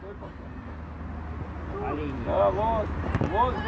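Shouts and calls from players on an outdoor football pitch, growing louder about two seconds in, over a steady low hum, with a couple of sharp knocks near the end.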